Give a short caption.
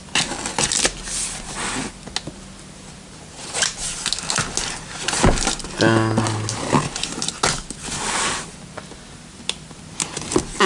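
Folding knife slicing the packing tape on a cardboard box, with the cardboard scraping and crinkling in short, scattered bursts.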